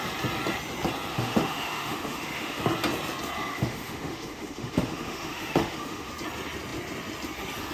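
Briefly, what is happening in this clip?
Milking parlour machinery running: the milking machines give a steady mechanical noise.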